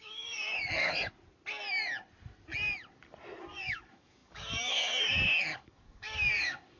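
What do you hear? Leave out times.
A wild pig squealing over and over as a lioness holds it down, a long run of high-pitched squeals that rise and fall, with a few short low rumbles underneath.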